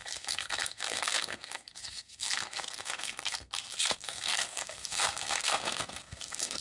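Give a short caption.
The foil wrapper of a Diamond Kings baseball card pack being torn open and crinkled by hand.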